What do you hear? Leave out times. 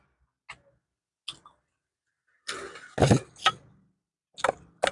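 Close-up eating sounds of a person eating fried gourami with rice and sambal: irregular wet chewing and lip-smacking clicks.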